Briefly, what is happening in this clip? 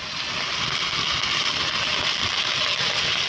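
Chopped lotus stems sizzling as they stir-fry in a pan, with scattered crackles and pops.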